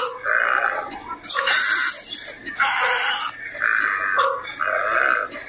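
Animal calls repeated in short, rough bursts about once a second.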